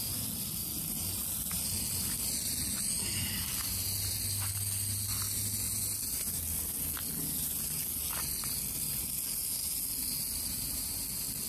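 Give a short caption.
Water spray falling on dry ground cover and leaf litter, a steady hiss at an even level.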